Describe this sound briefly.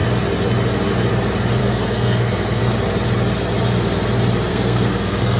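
Steady low hum of the refrigeration compressor that chills an ice-cream-roll cold plate, with a slow, regular throb in its low tone.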